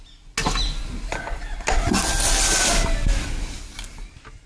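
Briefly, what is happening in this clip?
Scattered light clicks and knocks from parts of a power weeder being handled during assembly.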